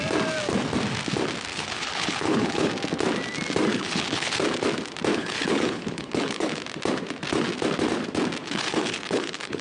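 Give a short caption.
Fireworks going off.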